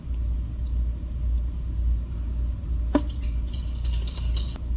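Steady low rumble of background noise, with a brief faint sound about three seconds in and a few faint clicks near the end.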